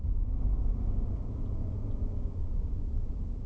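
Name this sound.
car engine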